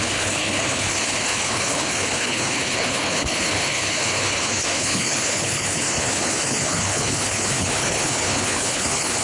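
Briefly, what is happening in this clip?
Oxy-fuel cutting torch hissing steadily as its jet cuts through steel plate.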